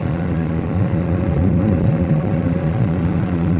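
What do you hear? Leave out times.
Diesel engine of a backhoe loader running steadily.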